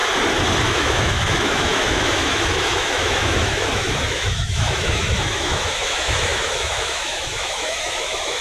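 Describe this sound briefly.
Ocean surf washing onto a beach, a steady hiss of breaking waves, with wind buffeting the microphone as a low rumble.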